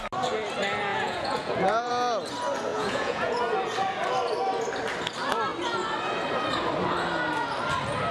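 Live basketball game in a gym: a ball being dribbled on the hardwood court and sneakers squeaking, under crowd voices.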